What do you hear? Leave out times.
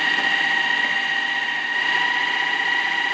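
Dyson V15s Detect Submarine cordless vacuum with its wet roller head running.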